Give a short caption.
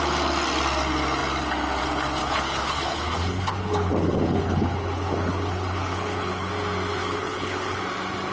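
JCB Robot 170 skid steer loader's diesel engine running steadily as the machine drives and turns.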